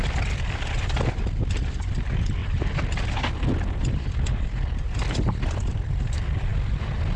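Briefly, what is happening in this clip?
Wind rumbling on the microphone of a mountain bike descending fast, with tyres crunching over gravel and rocks and many short rattles and knocks from the bike.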